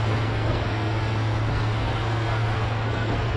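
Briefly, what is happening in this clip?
Outboard motor of a small fishing boat running at a steady pitch, with water noise and wind on the microphone.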